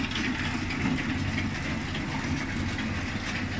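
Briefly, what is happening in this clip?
Potato harvester running in the field: a steady engine hum under continuous rattling and clattering from its conveyors.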